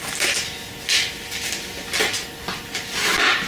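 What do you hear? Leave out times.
Blu-ray box-set cases being handled: a scatter of short clicks and rustles of plastic disc trays and card packaging.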